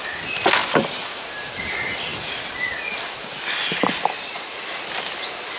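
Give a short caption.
Hands digging and rustling through potting mix in a plastic wheelbarrow while searching for potato tubers, with a few short knocks as tubers and hands touch the tub.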